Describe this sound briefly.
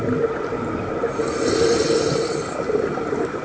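Scuba diver breathing through a regulator underwater: a short hiss of each inhale through the demand valve.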